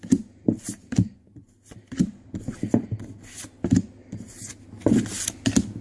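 Pokémon trading cards being flipped through by hand, one card at a time. Each card slides off the stack with a short papery flick, in a quick, irregular run of about two or three a second.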